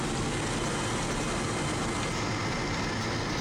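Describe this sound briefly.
Inside the cab of a 1991 Ford L9000 plow truck under way: the diesel engine running under load with a steady, heavy rumble and rattle as the plow and wing push snow.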